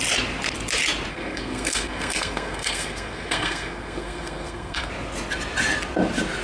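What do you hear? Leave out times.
Double-sided tape and a laser-cut plywood template being handled on a wooden workbench.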